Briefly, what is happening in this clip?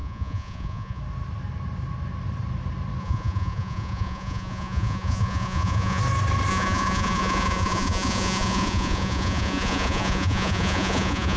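Diesel freight locomotives approach and pass.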